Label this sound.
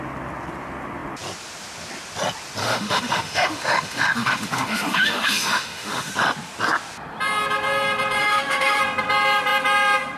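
road traffic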